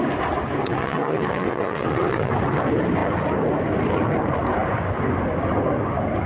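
MiG-21 fighter's single turbojet engine, a steady loud rushing roar as the jet flies its display overhead.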